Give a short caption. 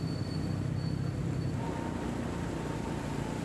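Motorcycle and car engines running in slow, jammed traffic on a flooded city road.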